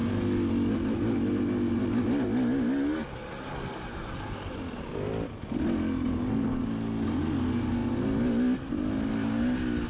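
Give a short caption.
KTM 300 XC two-stroke dirt bike engine, ridden on a trail, revving up and falling back again and again as the throttle is worked, with a few brief drops where the throttle is shut.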